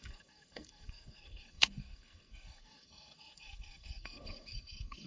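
Animal calling: a rapid, evenly repeated chirping several times a second, with one sharp click about two seconds in.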